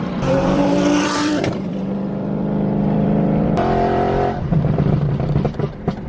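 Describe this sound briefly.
Car engine pulling hard under acceleration, heard from inside a moving car. The note rises.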